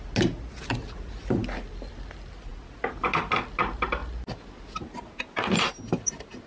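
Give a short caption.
Metal clicks, taps and knocks of an antique gasoline blowtorch being taken apart by hand with small tools, its burner and valve parts clinking.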